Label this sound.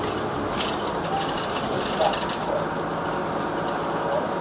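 bus engine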